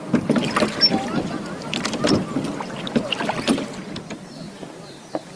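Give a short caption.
Rowboat oar strokes: the wooden oar splashing in and out of the water with sharp knocks.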